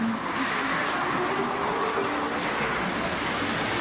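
City street traffic: a car driving past, its tyre and engine noise rising and then fading over a couple of seconds.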